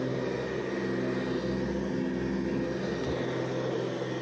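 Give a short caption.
Hoover Convertible U4315 upright vacuum cleaner running steadily on a rug, with a faint high whine over the motor's hum.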